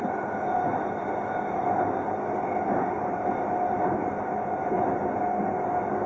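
Inside a JR East E233-3000 series motor car (MoHa E232) running at speed: the Hitachi IGBT-VVVF-driven MT75 traction motors and gearing give a steady mid-pitched whine over continuous rolling noise from the wheels and rails.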